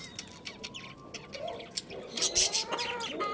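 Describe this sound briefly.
Budgerigars chirping and warbling, a busy, overlapping run of short sharp high chirps with softer chattering calls between them.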